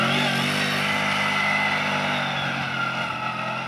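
Quad bike (ATV) engine revving up as it pulls away through mud, holding a steady pitch, then fading as it drives off.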